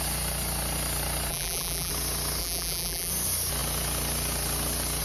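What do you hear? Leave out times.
Woodmizer LT15 bandsaw mill's engine running steadily; its sound shifts abruptly a few times.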